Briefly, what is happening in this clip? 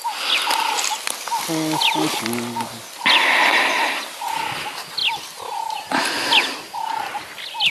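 Meerkat pups calling: a steady string of short chirping calls with frequent quick rising squeaks, broken by a few bursts of scratchy noise.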